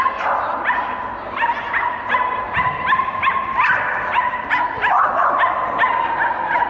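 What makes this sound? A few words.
dog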